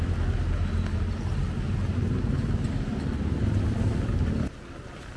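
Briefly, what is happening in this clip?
Rainy street noise dominated by a low, steady engine rumble from nearby traffic.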